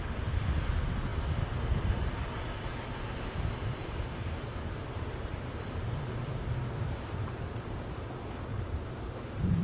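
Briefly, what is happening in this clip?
Volvo FH13 540 trucks' 13-litre six-cylinder diesel engines running as the trucks pull their wood chip trailers slowly through the yard.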